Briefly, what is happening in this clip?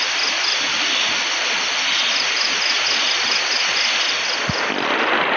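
Insects in the forest.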